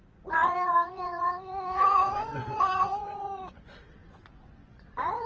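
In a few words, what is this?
cat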